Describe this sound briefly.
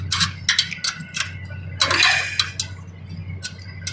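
Irregular metal clinks and clatter of a wrench working the nut on the bolt of a steel battery hold-down lock bar as it is tightened.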